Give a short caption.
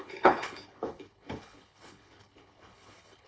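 A plate and chopsticks set down on a wooden table.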